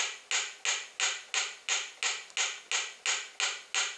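Mechanical pyramid metronome in a wooden case ticking steadily, about three sharp ticks a second.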